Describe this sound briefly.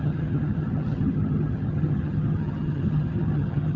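Passenger train running, heard from inside the coach: a steady low rumble of the wheels on the rails.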